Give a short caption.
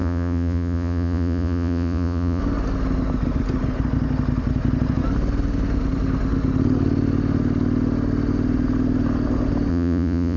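Twin-cylinder adventure motorcycle engine running at a steady cruise with an unchanging engine note, with some clatter mixed in.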